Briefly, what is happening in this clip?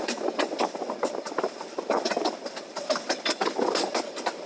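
Passenger train coach running along the track, heard from the open doorway: a steady running noise with many irregular sharp clicks and rattles.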